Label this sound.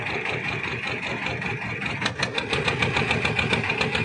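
boat engine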